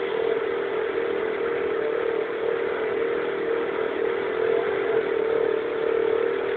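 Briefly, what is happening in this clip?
Kymco scooter engine idling, heard as a steady, muffled drone that does not change.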